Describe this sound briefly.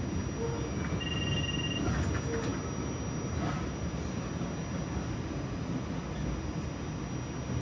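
RTA Blue Line light-rail car in motion, heard from on board: a steady rumble of wheels and running gear.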